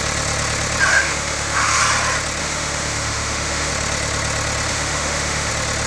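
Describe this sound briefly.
John Deere 310C loader backhoe's turbo diesel engine idling.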